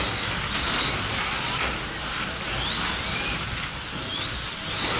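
1/24-scale slot cars racing: their small electric motors whine, several at once, rising and falling in pitch as the cars speed up and slow down, over a steady hiss.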